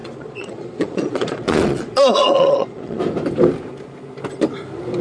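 Dodge Raider crawling over rocks, heard from inside the cabin: its engine runs low and steady under repeated sharp clunks and thuds from the body and suspension on rock. About two seconds in, a loud jolt is followed by a short high-pitched cry.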